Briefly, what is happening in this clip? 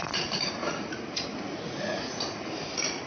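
Metal fork and spoon clinking against a plate.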